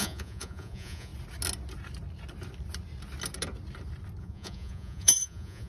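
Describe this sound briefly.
Metal hand tools clicking irregularly on a rear brake caliper bolt as it is loosened and turned out.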